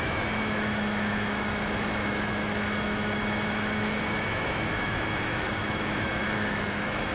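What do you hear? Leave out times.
Electric motor and propeller of a Durafly Tundra RC plane, heard from a camera on the plane: a steady hum with a high whine over loud wind rush on the microphone. The pitch holds mostly level.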